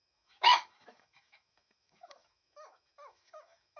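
Shih Tzu barking once, sharply and loudly, then several short, soft whines.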